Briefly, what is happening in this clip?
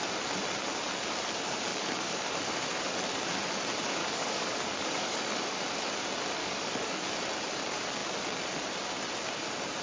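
Steady rain falling on a car, heard from inside the cabin as an even hiss.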